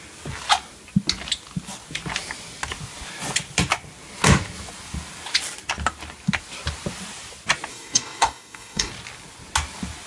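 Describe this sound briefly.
Flat microfiber mop being pushed and turned across a hardwood floor.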